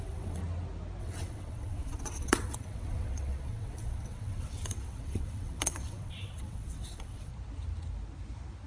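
Metal hardware on a messenger bag, its strap clasp and fittings, clinking and clicking as the bag is handled. There are scattered small ticks, with a sharp clink about two and a half seconds in and another about five and a half seconds in, over a low steady hum.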